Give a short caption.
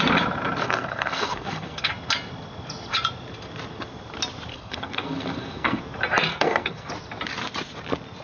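Irregular metal clanks, clicks and rattles as a John Deere 1025R compact tractor's folding roll bar is swung upright and its pins and latches are worked into place by hand.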